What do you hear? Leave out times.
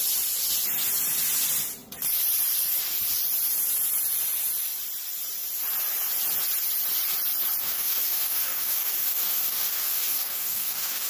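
PrimeWeld Cut60 60-amp plasma cutter cutting through thick solid steel: the steady, loud hiss of the plasma arc and compressed air blowing through the torch.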